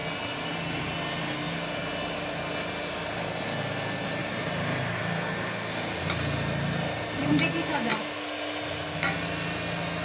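Electric hand mixer running steadily as its beaters whisk batter in a bowl. A few sharp clicks in the second half, such as a wooden spoon knocking a steel mixing bowl.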